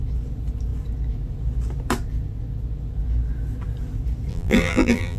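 Handling of resin figures and silicone molds: a single sharp click about two seconds in, as of a hard resin piece set down on a plastic tray, then a short cluster of knocks and rustle near the end.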